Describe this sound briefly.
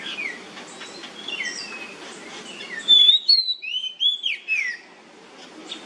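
Oriental magpie-robin singing: a run of quieter chirps and whistles.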